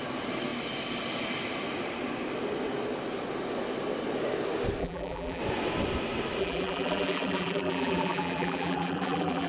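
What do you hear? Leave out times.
Daejeon Metro Line 1 train running into an underground station and slowing, its rumble steady throughout.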